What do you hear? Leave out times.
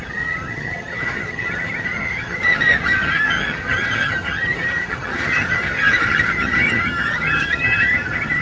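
A large flock of birds calling.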